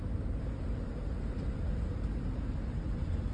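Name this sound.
school bus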